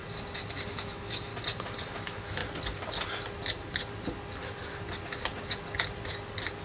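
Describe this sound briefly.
Fingertips kneading a small lump of powder-and-water toy dough in a small plastic cup.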